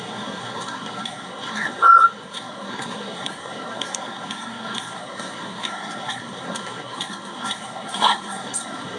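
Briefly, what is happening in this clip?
Pet parrot giving a few short calls.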